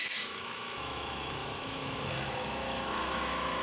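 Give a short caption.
Metal clanks from a shop press and the 1957 GMC water pump set in it as the pump is pressed apart.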